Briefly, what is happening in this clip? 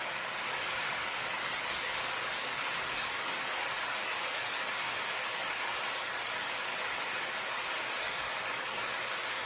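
Raw chopped chicken sizzling steadily in hot oil with fried onion and seasonings, just after being added to the pot; an even, rain-like hiss.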